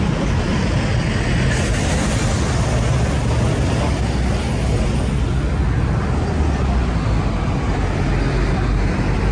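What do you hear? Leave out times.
Steady road traffic on a busy city street: engines and tyres of passing cars and trucks.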